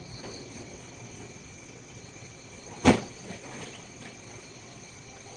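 One sharp thump about three seconds in, a person dropping off a hanging rope and landing, over a steady drone of insects.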